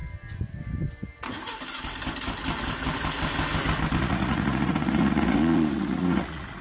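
Vintage Volkswagen 40 hp air-cooled flat-four engine, freshly rebuilt, cranking on its starter and firing about a second in, then running loud and smoky through an open exhaust stack with its speed rising steadily, before cutting out abruptly near the end.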